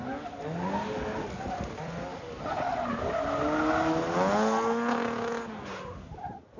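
Seven-style sports car driven hard through tight turns, its engine revving up and down over the sound of tyres skidding on tarmac. The engine climbs in pitch and is loudest about four and a half seconds in.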